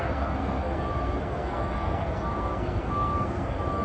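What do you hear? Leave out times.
A vehicle's backup alarm beeping steadily.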